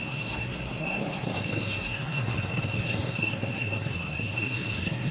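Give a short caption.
Cicadas droning steadily at one shrill high pitch, with a faint higher tone above it and a slight regular pulse.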